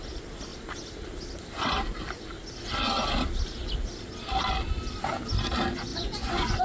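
Animal calls, several in a row, separated by short pauses, with a quick run of short repeated notes starting near the end.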